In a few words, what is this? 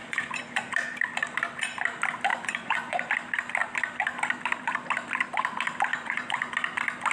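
spoon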